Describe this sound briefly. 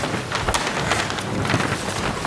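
Sheets of paper being shuffled and rustled close to a desk microphone, with frequent irregular crackles and small taps against the desk.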